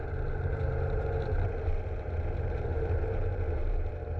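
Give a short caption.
BMW K1600 GTL inline-six engine running at a steady cruising speed, its pitch drifting only a little, over a constant low rumble of wind and road noise on a handlebar-mounted GoPro.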